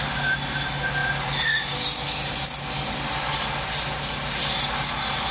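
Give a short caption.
Wood lathe motor running steadily while sandpaper is held against the spinning maple-and-walnut spindle, giving a steady rubbing hiss over the hum.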